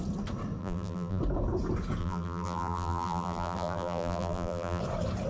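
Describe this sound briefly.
Water heating in a stainless steel pot on the stove, not yet boiling: a steady hiss with scattered small ticks.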